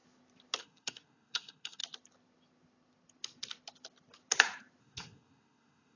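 Typing on a computer keyboard: two short runs of keystrokes, then a louder click about four and a half seconds in and a single tap after it.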